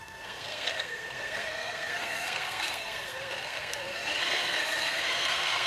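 Electric motor and GD-600 2.5:1 reduction gearbox of a Tamiya CC-01 RC crawler whining as the truck crawls along, the pitch wavering with the load. The whine grows louder and slightly higher about four seconds in, after a click right at the start.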